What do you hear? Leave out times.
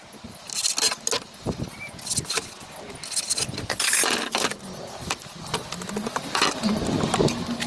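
Plunge router cutting a worktop-bolt recess through a worktop jig into a chipboard worktop. Light clicks and knocks come first.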